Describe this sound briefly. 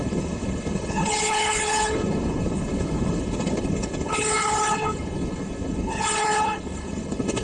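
Indian Railways train horn sounding three short blasts.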